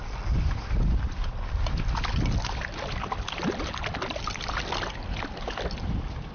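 Wind rumbling on the microphone in uneven gusts, with a run of small clicks and taps in the middle.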